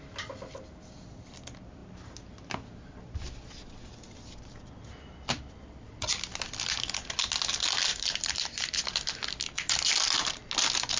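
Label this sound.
card pack wrapper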